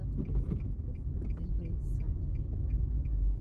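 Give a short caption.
Low, steady road and engine rumble heard inside a moving car, with scattered light clicks.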